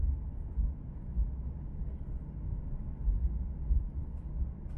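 Cabin noise of a Boeing 737-800 taxiing: its CFM56 jet engines at low thrust under a low, uneven rumble from the airframe rolling along the taxiway. A couple of faint clicks come near the end.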